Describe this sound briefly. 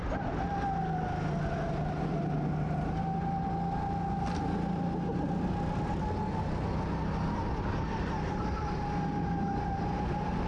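Go-kart engine running at high revs from the driver's seat, its pitch dipping sharply several times and climbing again as the kart laps the track, over steady rumble and rushing noise.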